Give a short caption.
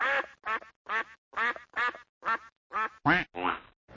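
A run of farm-animal calls.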